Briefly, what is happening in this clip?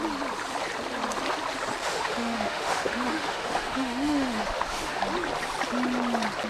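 Shallow stream running over rocks: a steady rush of water with short low burbling notes scattered through it.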